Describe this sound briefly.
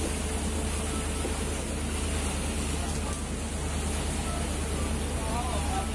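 Steady drone of a boat's engine heard from on board.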